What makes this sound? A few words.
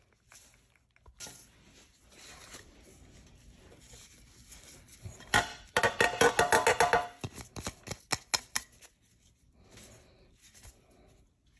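knife chopping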